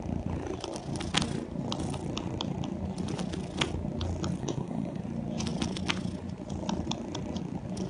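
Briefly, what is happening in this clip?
A cat purring steadily, with quick, irregular wet clicks and smacks of kittens feeding.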